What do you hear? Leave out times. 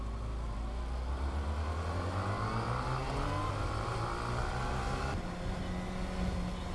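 Kawasaki Ninja sportbike's inline-four engine pulling away and accelerating.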